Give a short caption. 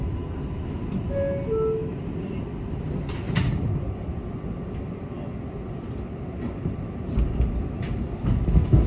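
R188 subway train running on elevated track, heard from the front cab: steady rumble and wheels clattering over the rails.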